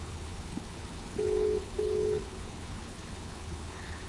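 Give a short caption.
Telephone ringback tone.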